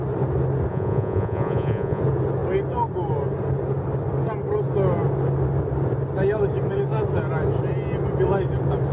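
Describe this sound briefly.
Steady drone of a car's engine and tyres heard from inside the cabin while driving at road speed, holding an even pitch throughout.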